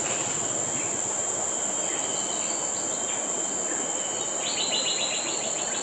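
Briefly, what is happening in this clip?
Steady high-pitched drone of forest insects.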